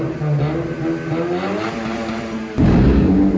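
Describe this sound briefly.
Car engine revving repeatedly through its exhaust, the pitch climbing and falling with each blip.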